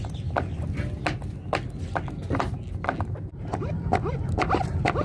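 Knife slicing a green chilli on a plastic cutting board: sharp taps of the blade on the board, about two a second.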